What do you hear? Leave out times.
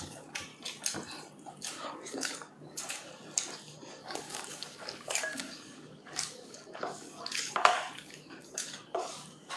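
Close-miked eating sounds: wet chewing, lip smacking and slurping of saucy braised pork leg and rice, irregular and frequent, with occasional clinks of a utensil on a plate.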